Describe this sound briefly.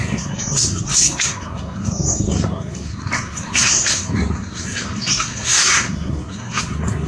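High-pitched animal chirps and squeaks, a dozen or so short calls scattered irregularly.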